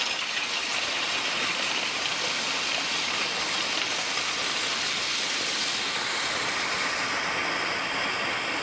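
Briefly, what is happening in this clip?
Steel tine harrow drawn by a horse team, its tines scraping and rattling through loose crusher-run gravel in a steady hiss.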